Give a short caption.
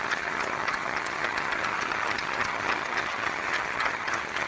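Audience applauding, with the singers on stage clapping too.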